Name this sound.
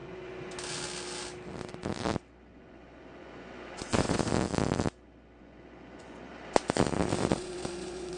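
MIG welder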